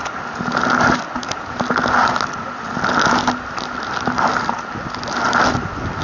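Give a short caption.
Kayak paddle strokes at a steady rhythm.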